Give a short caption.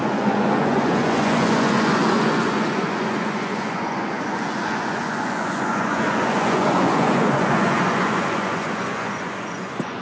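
Road traffic passing on the street.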